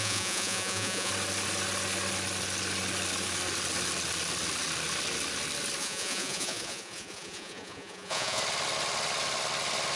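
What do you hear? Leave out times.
Farm tractor diesel engines running under load on a silage clamp, in several clips one after another.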